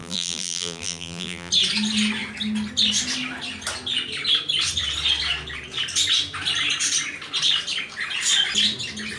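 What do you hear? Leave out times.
Pet cockatiels and budgerigars chirping and squawking in a near-continuous stream of short high calls.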